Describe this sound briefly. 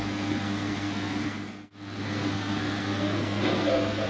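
Steady mechanical hum with a low drone and a steady higher tone over a noisy hiss, of the kind a room fan or air conditioner makes.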